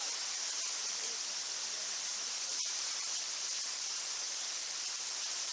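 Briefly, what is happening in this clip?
Steady rushing hiss of a 70-metre waterfall falling into its pool.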